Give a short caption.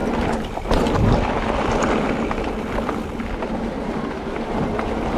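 Mountain bike tyres rolling and crunching over a gravel trail, with wind buffeting the action-camera microphone and occasional knocks as the bike goes over bumps.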